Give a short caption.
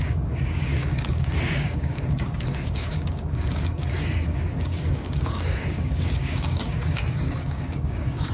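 Light scrapes and small taps of a knife cutting air vents into a pie's raw top pastry crust in a pie plate, scattered and irregular, over a steady low rumble.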